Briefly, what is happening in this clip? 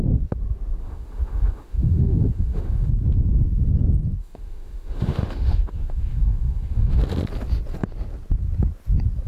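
Strong, gusty wind buffeting the microphone.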